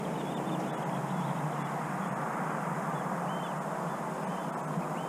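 Small birds chirping faintly: short high calls repeated every second or so over a steady rushing background noise.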